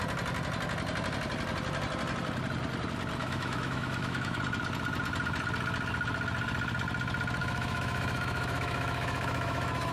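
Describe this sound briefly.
Single-cylinder diesel engines of two-wheel walking tractors (power tillers) running steadily as they pull trailers loaded with sacks of rice.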